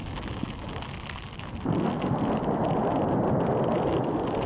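Thunder from a thunderstorm, starting sharply about one and a half seconds in and rumbling on, with rain falling.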